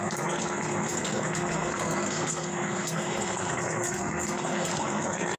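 Fish-and-taro curry boiling hard in a pot: a steady bubbling hiss with small crackles and a steady low hum under it. It cuts off suddenly near the end.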